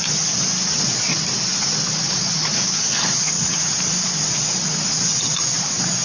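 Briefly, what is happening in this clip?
Steady high-pitched chorus of insects.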